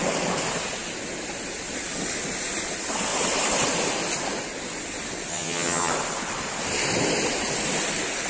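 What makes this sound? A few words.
waves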